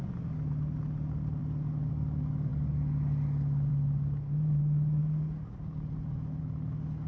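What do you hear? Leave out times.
Dodge Challenger R/T's 5.7-litre Hemi V8 heard from inside the cabin while driving.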